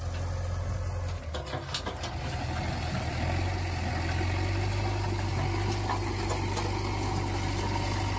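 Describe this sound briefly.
JCB 3DX backhoe loader's diesel engine running steadily under load as its front bucket shoves soil.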